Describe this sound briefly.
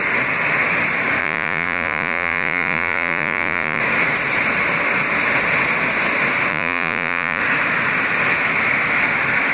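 Steady running noise of a Kawasaki R160B subway car with Siemens propulsion at speed: wheels on rails and rushing air, heard from inside the car.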